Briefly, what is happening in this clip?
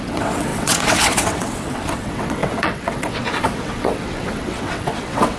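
Clear plastic blister packaging being opened and handled.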